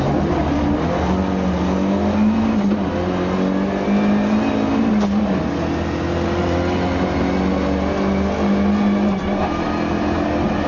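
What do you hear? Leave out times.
Volvo 242 Turbo rally car's turbocharged four-cylinder engine at racing speed, heard from inside the cabin.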